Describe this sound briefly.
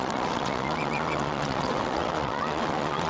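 Mallard ducks quacking.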